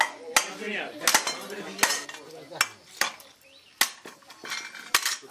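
Scrap brass being hammered on a stone floor: about eight sharp metallic clanks at uneven intervals, roughly one a second, as the metal is broken up for melting into bell metal.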